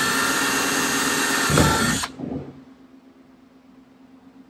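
Cordless drill spinning up and drilling a hole in a plastic kayak deck, a steady motor whine for about two seconds with a rougher, lower grinding just before it stops.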